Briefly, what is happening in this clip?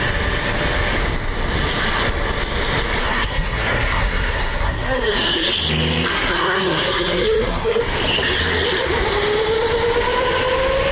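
Electric go-kart motor whining as the kart accelerates.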